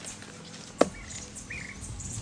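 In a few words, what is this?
bird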